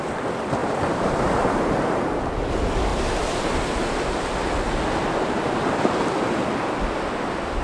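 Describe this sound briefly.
Ocean surf.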